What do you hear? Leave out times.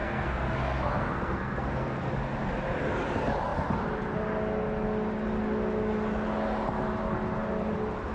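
Wind rushing over the microphone of a camera riding along on a bicycle, mixed with traffic noise.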